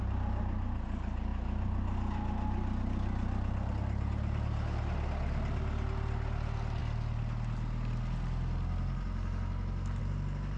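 Pickup truck engine idling close by, a loud steady low drone with no revving; it cuts off suddenly near the end.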